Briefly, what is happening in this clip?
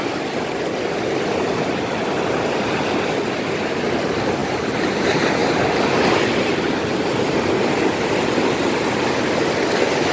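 Ocean surf.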